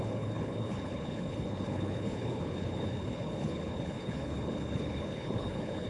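Sugar syrup at a full boil in a wide pan, bubbling steadily, with rasmalai cheese discs cooking in it.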